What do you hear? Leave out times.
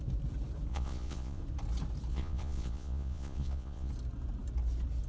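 A vehicle driving slowly over a rough dirt track: a steady low engine rumble, with frequent knocks and rattles from the bumps.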